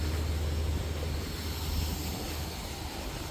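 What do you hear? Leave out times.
Borewell drilling rig with its air compressor running.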